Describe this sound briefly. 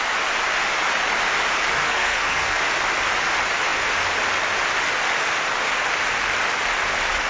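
Large audience applauding.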